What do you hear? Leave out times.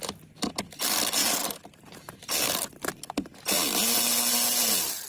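Cordless drill-driver running in three short bursts as it backs out the blower motor's three 8 mm screws.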